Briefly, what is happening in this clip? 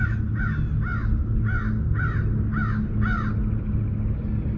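A crow cawing.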